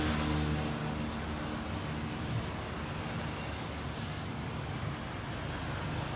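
Street traffic: an engine passes near the start and fades out within about a second, leaving a steady traffic hum.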